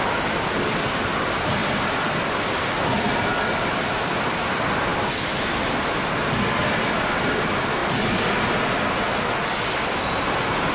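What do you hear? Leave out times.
Forging-shop din: a loud, steady, hiss-like wash of machine noise with no distinct hammer blows standing out.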